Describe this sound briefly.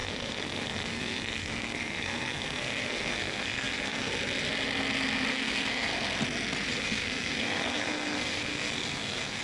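Model railway train running on its track: the locomotive's small electric motor whirring and its wheels rattling over the rails in a steady mechanical drone, a little louder and wavering in pitch in the later part.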